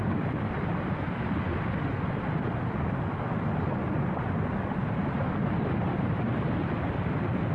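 Steady low rumble of a volcanic fissure eruption, with lava fountaining from its spatter cone.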